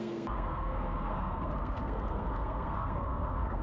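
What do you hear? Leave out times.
Onboard sound of a 410 sprint car's V8 engine running hard at race pace around a dirt oval, loud and continuous.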